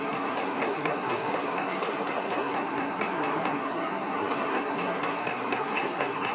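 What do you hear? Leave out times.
Steady hum and whirr of the forge's small electric blower driving air into the charcoal fire.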